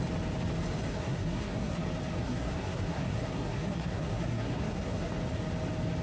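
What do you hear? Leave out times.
Helicopter cabin noise: engine and rotor running steadily, with a constant whine over a low throb.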